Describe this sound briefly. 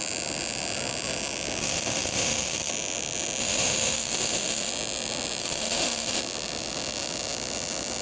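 MIG welding arc burning as a bead is run along sheet metal: a steady, unbroken hiss.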